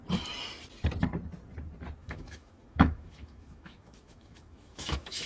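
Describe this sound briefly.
Handling noise of a wrench being forced on a brass pipe fitting.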